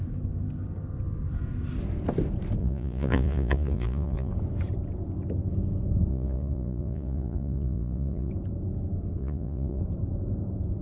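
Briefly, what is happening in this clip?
Boat engine running steadily as a low hum.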